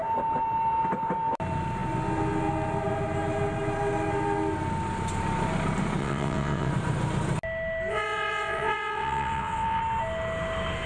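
Horns of KAI GE diesel-electric locomotives (CC 201 and CC 204 classes) sounding long blasts of the Semboyan 35 signal, the driver's horn signal given at departure and on the run. The horn notes are held, sometimes as a chord, over the rumble and wheel clatter of passing trains. The sound cuts abruptly twice, about a second in and again near the middle, as one train's horn gives way to another's.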